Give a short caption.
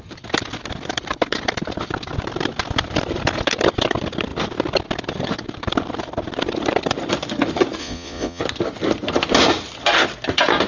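Hand can opener cutting around the outer edge of a sealed Soviet steel ammunition can's lid: a continuous run of small, quick metal-on-metal clicks and scrapes.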